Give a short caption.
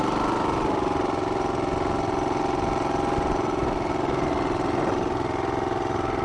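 Loud small engine of the vehicle carrying the camera, running at a steady speed as it drives along.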